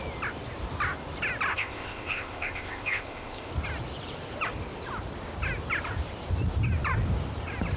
Suchy Las, road surrounding the landfill site - a flock of birds passing above
Poland, 3 February 2013